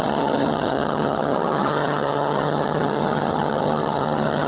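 Diesel engines of large farm tractors driving past one after another at close range, heard from inside a stopped car; the sound swells a little about two seconds in as one passes.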